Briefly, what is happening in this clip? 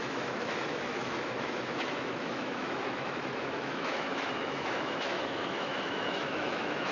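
A train of vintage R1/9 New York subway cars pulling out of an underground station.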